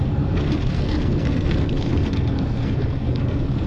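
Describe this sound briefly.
Steady rumble of a vehicle in motion, heard from inside the cabin, with a faint constant hum over it.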